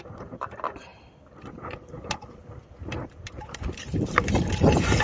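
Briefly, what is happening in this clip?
Wind rushing over a bike-mounted camera's microphone, with the mountain bike rattling and clattering as its tyres run over a rough dirt trail on a fast descent.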